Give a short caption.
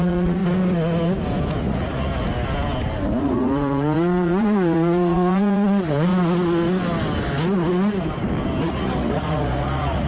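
Motocross bike engine heard from on board, revving up and dropping off again and again as the throttle is worked round the track.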